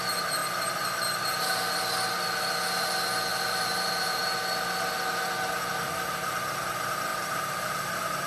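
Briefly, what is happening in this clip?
Winona seat and guide machine's spindle running while a core drill reamer cuts dry through an old valve guide in a cylinder head: a steady machining whine with a high, slightly wavering squeal over it.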